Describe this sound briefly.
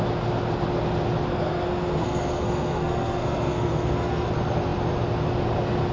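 Inside the motor car of a JR 413 series electric train under way: a steady rumble of wheels and running gear with a constant hum. The pitch does not change, so the train is holding an even speed.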